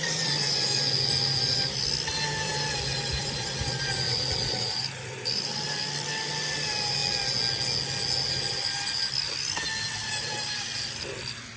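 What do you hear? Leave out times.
Electric angle grinder with a wood carving disc running at full speed and grinding a small tree stump down flush with the concrete: a steady high whine mixed with the rasp of wood being chewed away.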